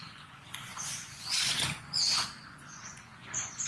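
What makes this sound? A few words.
animal calls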